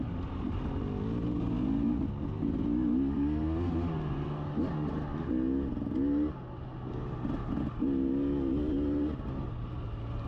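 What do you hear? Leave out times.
2024 Husqvarna TE300's fuel-injected two-stroke engine being ridden on a trail, its note rising and falling again and again with the throttle.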